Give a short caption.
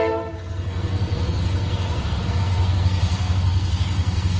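Locomotive air horns sounding in a series of separate clips, each blast a steady multi-note chord.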